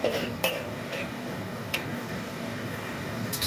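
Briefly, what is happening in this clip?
Spatula knocking and scraping against a wok while stirring sliced carrots simmering in a little water.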